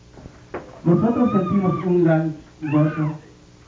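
A man's voice over a microphone, drawn-out and hard to make out, after a single click under a second in.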